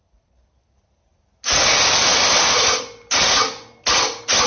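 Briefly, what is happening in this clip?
Impact driver hammering on the bolt of a rivnut setting tool, setting a rivnut in a square steel tube.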